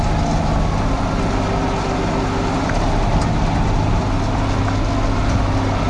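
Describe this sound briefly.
A tractor's engine running steadily as it pulls a three-point broadcast seed spreader across a pasture.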